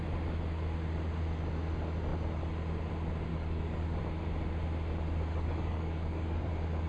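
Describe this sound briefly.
Cessna 172's piston engine and propeller droning steadily in flight, heard from inside the cabin: a constant deep hum with a hiss of wind and engine noise over it.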